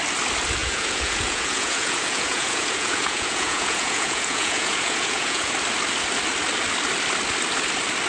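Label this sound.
stream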